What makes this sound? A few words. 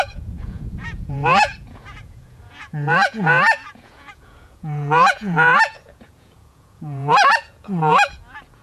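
goose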